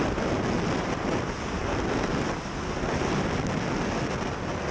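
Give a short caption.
Motorcycle riding heard from helmet cameras. First comes a long stretch of loud wind rush over the microphone.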